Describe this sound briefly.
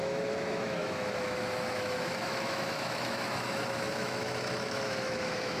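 An engine running steadily at a constant hum.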